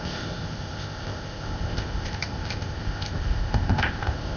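Light metallic clicks and taps of a hand wrench working on the brake line fittings in the engine bay, a few a second from about two seconds in, the sharpest near the end, over a low steady hum.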